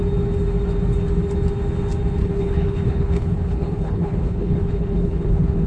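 Steady cabin noise inside an airliner on the ground: a low rumble with a constant mid-pitched hum running under it.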